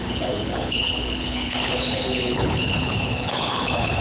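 Badminton rally: rackets striking the shuttlecock with sharp cracks, about one every second and three-quarters, and sneakers squeaking briefly on the court floor between the hits, in a large hall.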